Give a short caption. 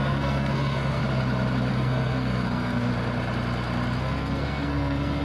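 Fiat 1380 DT tractor's diesel engine working hard under the load of a plough in wet soil.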